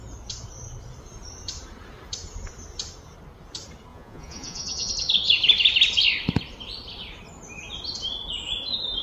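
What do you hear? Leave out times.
High-pitched trilling animal calls.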